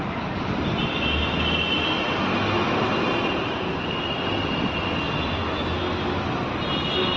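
Steady noise of city road traffic, a continuous roar of passing vehicles with faint high tones that come and go.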